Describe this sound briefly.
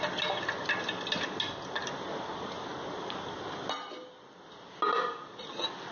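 Metal ladle scraping and clinking against an aluminium cooking pot as a thick milky mixture is stirred, with a few sharp knocks of metal on metal.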